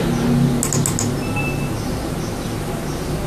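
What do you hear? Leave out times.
Sharp clicks of buttons being pressed, in two quick runs of four.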